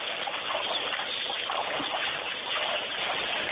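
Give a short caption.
Irregular splashing and sloshing of water and mud as elephants wade in a waterhole and a calf wallows in the mud.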